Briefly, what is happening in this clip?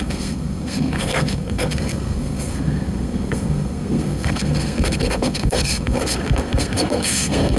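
Green felt-tip pen writing on a paper worksheet: faint scratching strokes of handwritten figures, with a few sharp ticks among them.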